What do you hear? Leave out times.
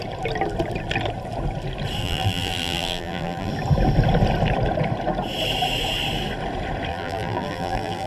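Scuba divers breathing through their regulators underwater.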